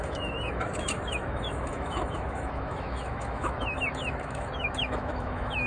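Chicks peeping in scattered short, high chirps, several in quick succession at times, with the hens of the pen around them. A faint steady hum comes in about two seconds in.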